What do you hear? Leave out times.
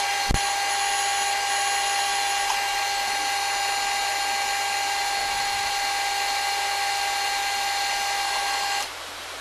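Optimum mini lathe running under power with a steady high-pitched whine, turning a metal part.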